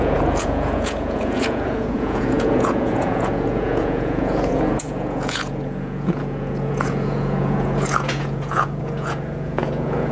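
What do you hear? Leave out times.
Close-up crunching and chewing of raw fresh vegetables.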